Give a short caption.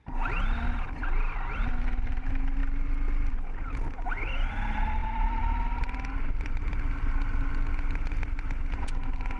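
Radio-controlled buggy's motor whining, its pitch rising and falling with speed, over rushing wind and tyre noise as it drives across sand.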